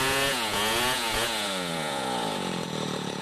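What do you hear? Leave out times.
Chainsaw at full throttle ripping lengthwise through a large log, its note wavering slightly as the load changes.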